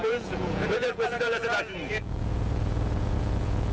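A man speaking for about two seconds, then a loud, steady low rumble for the rest.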